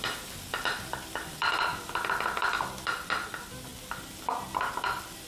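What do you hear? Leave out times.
Chopped garlic sizzling in hot oil in a frying pan as it is sprinkled in, with a soft hiss broken by clusters of sharp crackling pops.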